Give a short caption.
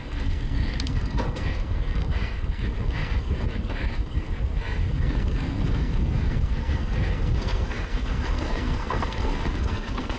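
Wind buffeting the microphone of a camera riding on a mountain bike at race pace, with frequent clicks and rattles from the bike on the trail.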